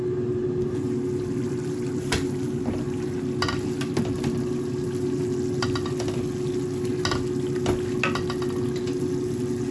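A large pot of cassava leaves in palm oil boiling hard with bubbling and spattering while a wooden spoon stirs it, knocking against the pot now and then, over a steady hum.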